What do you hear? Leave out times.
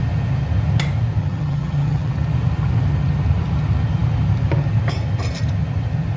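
Steady low rumble at the stove as a large pot of rice in broth boils hard.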